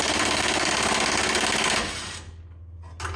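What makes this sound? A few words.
power tool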